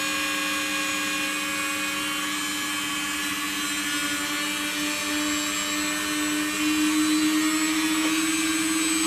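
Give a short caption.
Motor-driven shaft spinning at high speed, a steady whine that rises slowly in pitch as the shaft speeds up toward about 27,500 rpm.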